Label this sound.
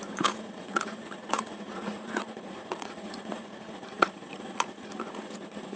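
chewing rice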